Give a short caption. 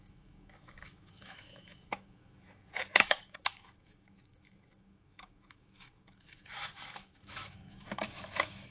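A cardboard capsule box being opened by hand and a foil blister pack drawn out: scattered rustling, scraping and clicks of card and foil.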